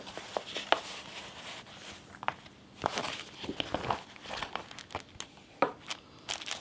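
Waxed canvas watch roll being untied and unrolled by hand: stiff fabric rustling and crinkling, with irregular small taps and clicks as it is smoothed flat on the table.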